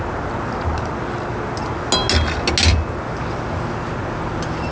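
Forks and spoons clinking against plates: a few sharp, ringing clinks just after two seconds in and a louder one near three seconds, over steady background noise.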